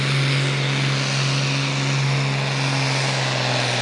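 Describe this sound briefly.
International Harvester farm tractor's diesel engine running hard under load, pulling a weight-transfer sled, with a steady pitch.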